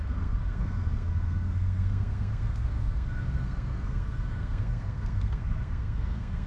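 Steady low rumble of outdoor background noise, with faint steady high tones above it.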